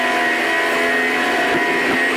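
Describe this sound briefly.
Car engine and road noise heard from inside the car while driving.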